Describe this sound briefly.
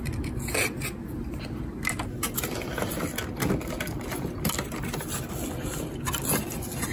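Hands handling wiring and circuit boards inside a CRT monitor chassis: scattered small clicks, ticks and rubbing of wires and plastic.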